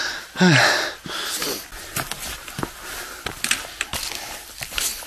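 A hiker breathing hard, with a short groan falling in pitch about half a second in, then footsteps and walking-stick taps on a cobbled stone path, sharp clicks about two to three a second.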